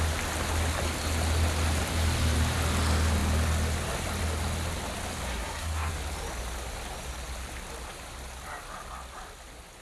Montluel, Cours Condé, La Sereine
Montluel, France, July 2011